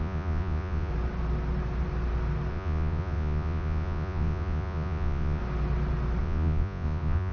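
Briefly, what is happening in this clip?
Cabin hum of an Atlanta Streetcar (Siemens S70 tram) standing at a stop, with a steady drone and a constant tone from its onboard equipment.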